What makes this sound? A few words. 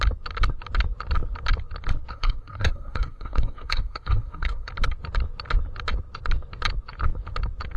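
footsteps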